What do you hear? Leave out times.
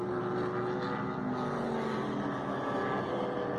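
Engines of several vintage race cars running at speed on the circuit, overlapping. Their notes rise under acceleration and drop at each upshift.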